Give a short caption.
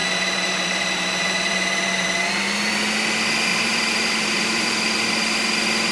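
Ninja Creami ice cream maker's motor starting with a quick rising whine as it spins its blade into a frozen pint of pineapple base.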